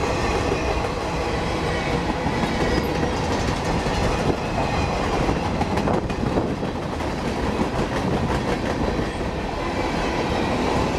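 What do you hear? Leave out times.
Mixed freight train of hoppers, boxcars and tank cars rolling past at close range, its steel wheels rumbling and clattering on the rails in a steady, loud stream.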